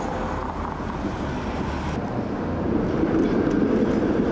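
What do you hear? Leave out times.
Double-ended PCC streetcar rolling past close by.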